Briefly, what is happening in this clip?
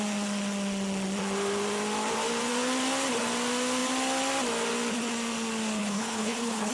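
Onboard sound of the Toyota TS040 Hybrid LMP1 race car's V8 engine at racing speed.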